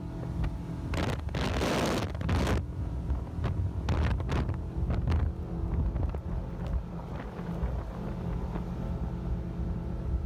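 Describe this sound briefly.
Powerboat engine running steadily at speed, with the hull rushing over choppy water and wind buffeting the microphone.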